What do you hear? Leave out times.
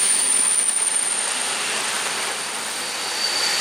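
Steam locomotive whistle.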